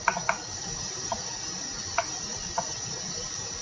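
Computer mouse clicking, a handful of short, irregularly spaced clicks over a steady background hiss.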